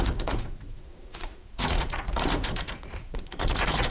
Door Handle jiggle
door handle violently jiggled as if locked
locked, stuck, close, shut, door, metal, jiggle, doors, handle